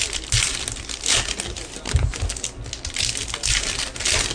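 Trading-card pack wrappers crinkling and being torn open by hand, in irregular crackles with several louder rips, along with a few dull bumps of handling.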